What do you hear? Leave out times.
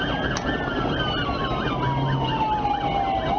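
Police car sirens: one slowly wailing up and down in pitch, another yelping rapidly at the same time, over steady road noise from the moving vehicles.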